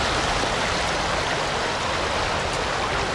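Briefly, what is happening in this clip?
The Mzymta river flowing: a steady, even rush of water.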